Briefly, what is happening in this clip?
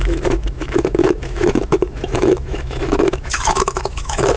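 Hard ice being bitten and chewed up close to the microphone: a dense, continuous run of sharp crunches, with some scraping of ice cubes in the bowl as more is picked out.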